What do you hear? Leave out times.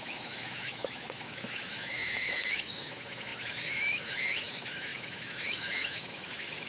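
Dense chorus of insects singing outdoors in summer: a steady, high, shrill buzz made of fast pulses.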